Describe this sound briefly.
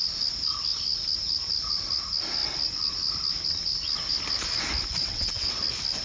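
An insect chirping in a faint, steady, high-pitched trill that pulses rapidly and evenly, with a few soft rustles and knocks.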